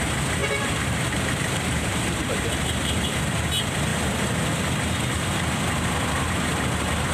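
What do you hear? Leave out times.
Motorcycle running on the move.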